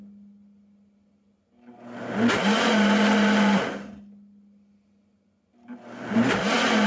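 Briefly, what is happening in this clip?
Dynapro vacuum blender blending cashews and water in a vacuum-sealed jar on its combo program.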